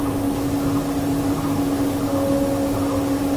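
Steady background hum with a constant tone and an even hiss: room tone of the recording, with nothing else happening.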